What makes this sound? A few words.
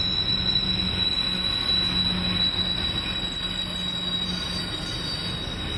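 train horn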